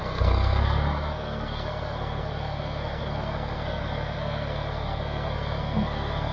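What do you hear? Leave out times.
John Deere 1020 tractor's engine running under load as it drags a grading box blade, its ripper hooks lowered, along a gravel driveway.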